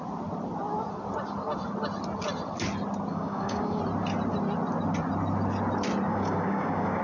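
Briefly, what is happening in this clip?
Outdoor field ambience.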